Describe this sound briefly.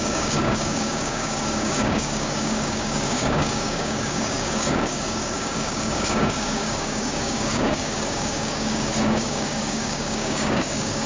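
Spray gun on a 5-axis CNC spray-painting machine hissing as it atomises paint onto a wooden door.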